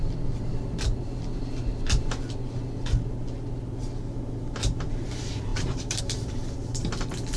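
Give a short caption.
Trading cards handled and flicked through with light clicks.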